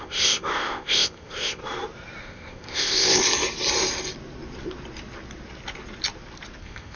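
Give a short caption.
A person eating ramen noodles: chopsticks and a spoon clicking against a ceramic bowl.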